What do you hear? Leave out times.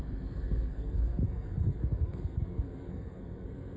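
Engine of a high-pressure drain jetting unit running as a steady low rumble and hum, with irregular low knocks and thumps over it.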